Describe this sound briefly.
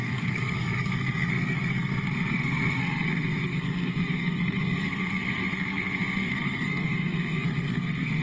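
Simulated Sherman tank engine played by a Model Sounds Inc. SFX6 sound module through the 1/6-scale model tank's speaker, running steadily as the model drives.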